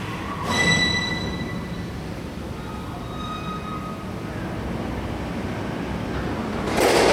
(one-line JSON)
{"title": "Uk - Int Ambience 2 Weyland House corridor – Robsart Street SW9 London", "date": "2010-08-20 13:06:00", "description": "Urban landscape. A high tower coucil block, ovepopulated.\nRecording interior wildtracks trying to fit the busy buildings life.", "latitude": "51.47", "longitude": "-0.11", "timezone": "Europe/London"}